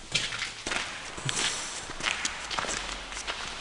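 Footsteps on a rubble-strewn floor, an irregular run of short, gritty steps several times a second.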